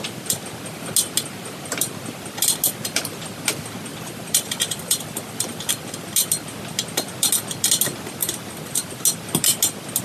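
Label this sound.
ceiling fan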